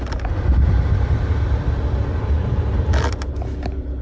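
Hyundai Avante's climate-control blower switched on with the dial: clicks of the dial, then a steady rush of air from the vents, strongest about a second in, over the low hum of the idling 1.6-litre petrol engine. More dial clicks a little after three seconds in.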